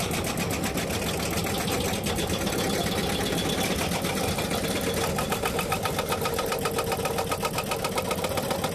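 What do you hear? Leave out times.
Excavator-mounted hydraulic rock breakers hammering on rock in rapid, steady blows, over the excavators' diesel engines running.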